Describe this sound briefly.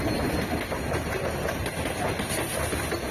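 Loaded freight train of open gondola wagons rolling past on steel rails, a steady noise of wheels on track.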